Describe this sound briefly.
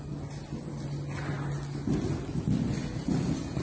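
Hoofbeats of a ridden horse cantering on soft arena footing.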